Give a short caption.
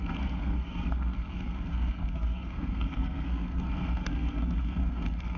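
Steady wind rumble and buffeting on a handlebar-mounted action camera as a mountain bike rolls along a gravel track on knobby tyres, with scattered short rattles from the bike jolting over the surface.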